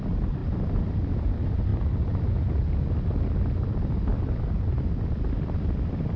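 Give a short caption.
Steady wind buffeting the microphone over a continuous low rumble, with no clear engine note or distinct events.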